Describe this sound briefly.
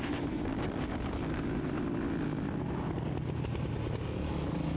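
Suzuki DR-Z400SM supermoto's single-cylinder four-stroke engine at race pace. The engine note rises and falls again and again as the rider accelerates and backs off through the corners, over a rush of wind noise.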